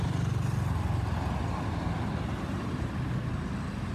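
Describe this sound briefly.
Steady low rumble of road traffic and a jet airliner climbing out overhead, the Airbus A320's engines mixed into the traffic noise.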